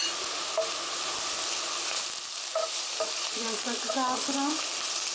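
Shredded cabbage and carrot frying in oil in a pot, with a steady sizzle. A few sharp clicks and short scrapes of a utensil stirring the vegetables, clustered a little after halfway through.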